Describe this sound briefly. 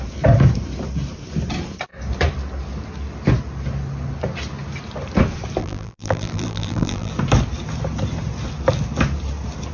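Food-preparation sounds on a kitchen work table: irregular short knocks and taps from handling dough and utensils over a steady low hum.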